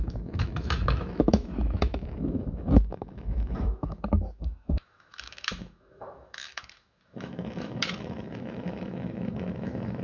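Clicks and knocks of hands and a small metal hex key working at a gas heater's pilot burner assembly, over handling rumble. After a brief dropout about six and a half seconds in, a steady even hiss runs for about three seconds.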